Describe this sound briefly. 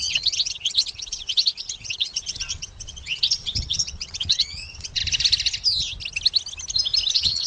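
European goldfinch singing: a long, continuous run of rapid twittering, chirping notes.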